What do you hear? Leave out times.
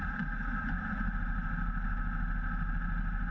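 Cruiser motorcycle's engine running steadily at cruising speed along with wind rushing past the bike-mounted camera.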